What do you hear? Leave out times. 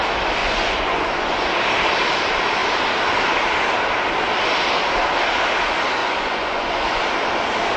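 Boeing C-40C's two CFM56-7 turbofan engines running at taxi power: a steady jet rush and whine as the aircraft taxis.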